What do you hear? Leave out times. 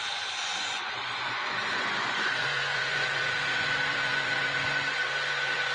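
Electric angle grinder running steadily while a thin steel sickle blade is pressed against its disc and ground, throwing sparks.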